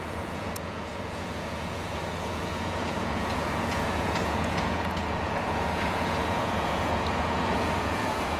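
New Holland CX combine harvester with an eight-row Geringhoff corn header harvesting maize under load: a steady heavy-machine drone with a low engine hum and a faint whine that slides down near the end.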